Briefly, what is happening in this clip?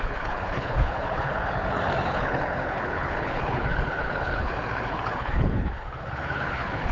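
CFMoto 400NK motorcycle's parallel-twin engine running at low road speed, under steady road and wind noise.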